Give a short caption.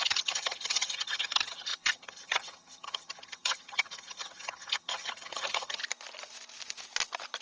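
Cardboard boxes and plastic packaging being handled, torn open and crinkled in irregular bursts, with scattered sharp knocks as tool parts are set down on a wooden workbench.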